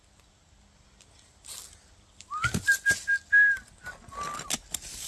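A person whistling a short phrase, about two and a half seconds in: a note sliding up into a few short level notes, then one lower note. A couple of sharp knocks come along with it.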